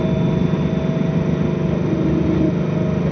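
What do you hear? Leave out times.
Inside an electric bus.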